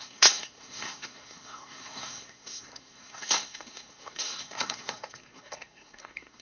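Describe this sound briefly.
A person chewing a mouthful of cookie.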